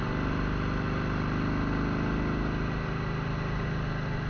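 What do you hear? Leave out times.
Harley-Davidson Sportster 883's air-cooled V-twin running under way, heard from the rider's seat.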